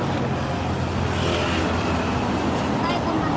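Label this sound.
background chatter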